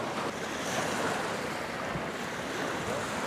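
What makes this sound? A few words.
sea waves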